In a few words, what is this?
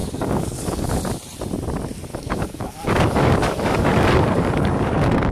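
wind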